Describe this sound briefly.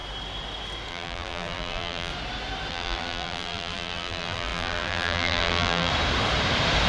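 Boeing 777-300ER's GE90 turbofan engines passing low with a whine that falls in pitch.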